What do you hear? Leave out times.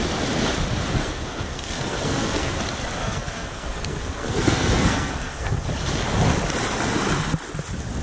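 Wind buffeting the microphone over small waves washing on the shore.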